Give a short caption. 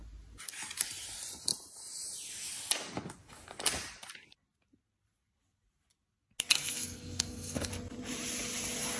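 Unboxing handling sounds from an iPad Pro's cardboard box, paper insert and plastic-wrapped tablet: scattered rustles, scrapes and light taps.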